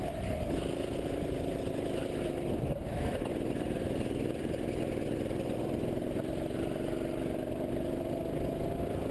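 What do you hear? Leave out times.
Go-kart engine running hard, heard from onboard the kart: its pitch climbs steadily along the straights and drops briefly a few times as the throttle is lifted for corners.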